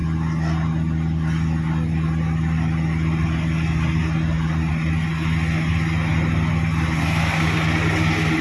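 Steady low electrical hum from running workshop equipment, constant in pitch and level, with a faint hiss that swells about five and a half seconds in and fades near the end.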